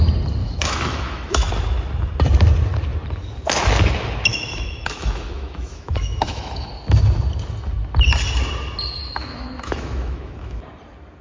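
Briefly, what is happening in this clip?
Badminton singles rallies on a wooden sports-hall floor: sharp racket hits on the shuttlecock, feet thudding and shoes squeaking briefly as the players move.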